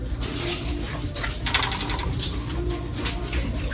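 Shop ambience: a steady low hum with scattered rustling and soft taps.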